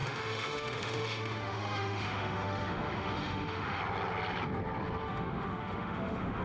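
Spitfire PR XIX's Rolls-Royce Griffon V12 engine running as the plane passes overhead. The pitch drops as it goes by, then a steady drone follows as it climbs away, and the upper hiss thins out about four and a half seconds in.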